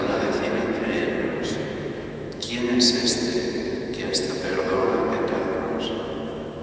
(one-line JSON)
{"title": "Calle Santo Domingo, Santo Domingo de Silos, Burgos, Spain - Misa de Monesterio de Santo Domingo de Silos, 1", "date": "2020-09-17 09:15:00", "description": "Excerpt from a morning service performed by Gregorian monks at the Monesterio de Santo Domingo de Silos, in the Picos d'Urbión, Spain.", "latitude": "41.96", "longitude": "-3.42", "altitude": "1008", "timezone": "Europe/Madrid"}